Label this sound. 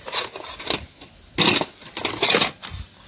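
handling noise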